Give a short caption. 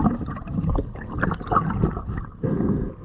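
Muffled underwater gurgling and bubbling from a submerged camera, with scattered knocks as a hand works along a boat hull during bottom cleaning.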